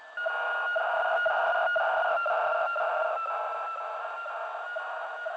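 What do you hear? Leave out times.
HF weather fax signal received on a uBITX transceiver in upper sideband and heard through its loudspeaker.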